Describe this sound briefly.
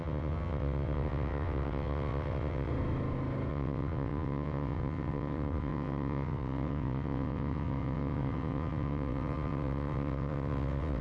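Off-road vehicle engine running steadily, with a thin whine that wavers slightly in pitch.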